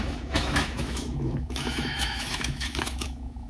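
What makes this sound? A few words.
yarn handling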